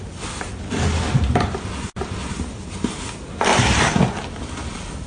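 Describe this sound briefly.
Dry crunching and crackling as hands crumble and crush chunks of crunchy baking soda, with scattered sharper snaps.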